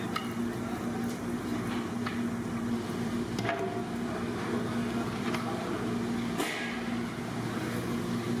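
A steady low mechanical hum throughout, with a few short metallic clinks and scrapes of a perforated steel skimmer against large metal cooking pots as boiled meat pieces are lifted out.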